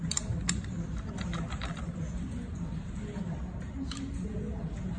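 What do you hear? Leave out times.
Small metal and plastic parts clicking and tapping as a sweeper attachment is fitted onto the arms of an RC skid steer loader.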